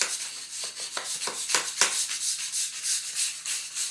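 Wire brush scrubbing a concrete wall in quick back-and-forth strokes, about three or four a second, cleaning the surface around a crack in preparation for crack injection.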